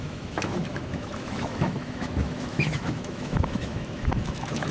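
Water splashing with scattered, irregular knocks and clicks as a hooked seabass thrashes at the surface beside a boat's hull and is scooped into a landing net.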